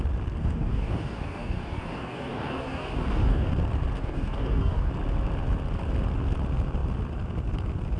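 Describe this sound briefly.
Microlight trike in flight: its Rotax 582 two-stroke engine running under heavy wind buffeting on the microphone.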